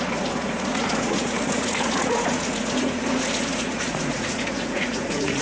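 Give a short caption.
Steady splashing and rushing of water, with scattered small ticks.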